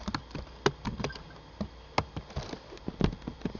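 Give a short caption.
Computer keyboard typing.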